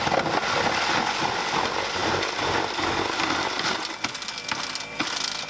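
Goodnature M-1 cold-press juicer grinding pieces of fruit and vegetables: a dense grinding noise that starts abruptly, eases off about four seconds in, and carries scattered sharp clicks.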